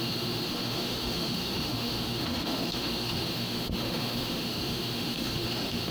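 Plastic Lego pieces handled on a cloth-covered table: a few light clicks and one sharper knock about three and a half seconds in, over a faint steady hiss.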